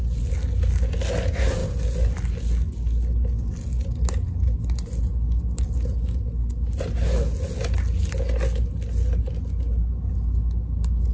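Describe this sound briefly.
Hands squeezing and crumbling handfuls of cut bar-soap chunks and shavings: irregular crisp crunching and crackling as the pieces break and fall back onto the heap.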